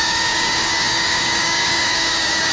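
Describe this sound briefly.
iFlight CineLog 35 cinewhoop's brushless motors and ducted propellers whining loudly at a steady throttle.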